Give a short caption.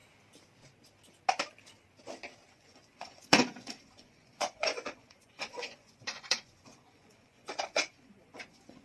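Plastic toys knocking and clattering as they are picked up, dusted and set back down on a tabletop.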